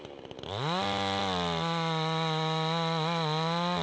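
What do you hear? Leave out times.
Two-stroke chainsaw engine at full throttle cutting through a log.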